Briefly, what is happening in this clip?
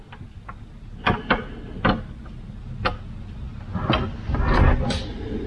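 A series of faint, sharp clicks and light knocks as a hand works a wooden door's metal lever handle and pushes the door open, with the loudest cluster.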